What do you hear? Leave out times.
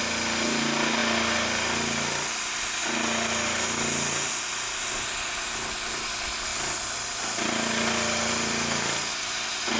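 Milling machine spindle running at about 850 RPM, its cutter taking a conventional cut in annealed A2 tool steel. A steady hum with a high cutting hiss.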